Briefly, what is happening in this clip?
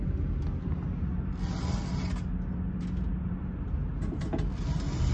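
Steady low rumble of city street traffic, with three short bursts of hiss over it.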